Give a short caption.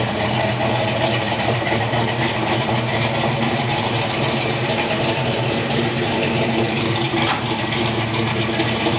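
1972 Pontiac GTO's Pontiac V8 idling steadily.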